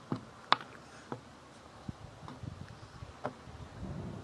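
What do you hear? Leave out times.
A crow's beak pecking and picking at peanut pieces on a wooden platform feeder: faint, irregular sharp taps and clicks, about a dozen spread out unevenly.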